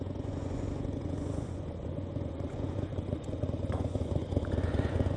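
Harley-Davidson V-twin motorcycle engine running at low speed, its rhythmic exhaust pulse growing steadily louder as the bike rides closer.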